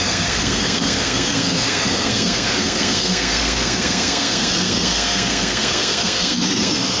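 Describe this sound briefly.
FDM 3D printer printing a fuzzy-skin wall: the cooling fans give a steady hiss over the uneven buzzing of the stepper motors as the print head jitters along its path.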